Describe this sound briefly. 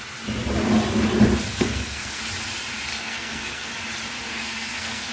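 Sago pearls boiling in water in a steel pan on a gas burner: a steady bubbling hiss.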